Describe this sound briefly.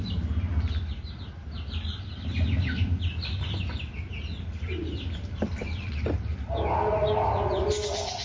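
Young ducks and chickens feeding together at a bowl of wet mash: rapid dabbling and pecking of bills in the feed.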